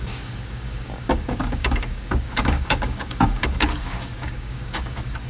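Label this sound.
car radio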